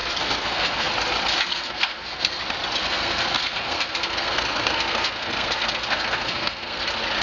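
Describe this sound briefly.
Case 18-32 crossmotor tractor's four-cylinder engine running steadily as the tractor drives slowly on its steel wheels over concrete.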